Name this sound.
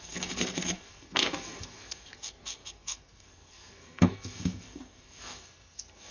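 sanding block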